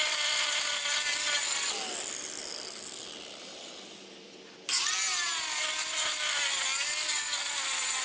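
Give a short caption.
Corded angle grinder running at full speed with its disc grinding the wooden top of a log chopping block: a steady high whine with scraping.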